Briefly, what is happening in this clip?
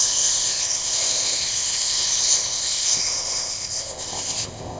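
Acetylene brazing torch with a rosebud tip hissing as it heats a copper refrigerant line. There is a steady hiss throughout, with several loud stretches that start and stop abruptly.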